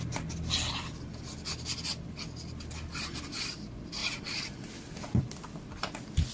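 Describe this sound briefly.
Paper crafting: soft rustles, light scrapes and small taps of cardstock being handled on a craft mat while liquid glue is squeezed along a card's edge.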